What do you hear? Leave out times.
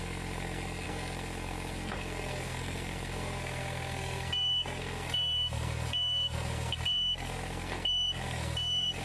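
Komatsu mini excavator's diesel engine running steadily as the machine tracks.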